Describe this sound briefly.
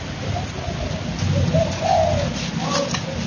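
A sheet of paper being smoothed and creased by hand on a hard floor, giving short, faint crackles and rustles. Faint bird calls come a few times in the background.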